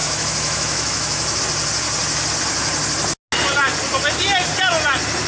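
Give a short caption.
Engine of a farm crop-sprayer rig running steadily while it pumps water onto a scrub fire.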